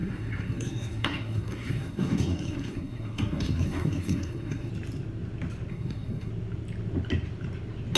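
Knife and fork scraping and clicking on plates as steak is cut, in scattered short strokes, with a sharper, louder clink just before the end.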